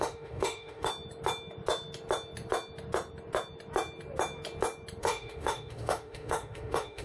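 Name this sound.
mallet and chisel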